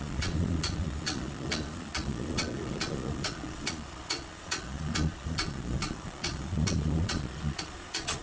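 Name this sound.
level-crossing bell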